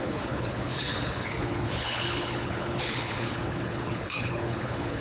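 Cutlery on dishes during a meal: a metal fork clinks sharply on a ceramic bowl twice, about a second in and again near the end. Between the clinks come a few short, soft sounds of eating.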